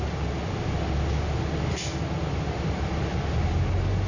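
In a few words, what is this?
diesel railcar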